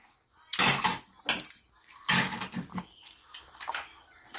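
Toy dishes and utensils clattering in several short, irregular bursts as a child handles them at a play kitchen.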